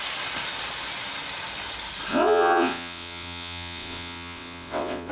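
Electric angle grinder winding down, its hiss fading away over several seconds. About two seconds in, a short squeak rises and falls, and near the end come a few light metal clicks and knocks.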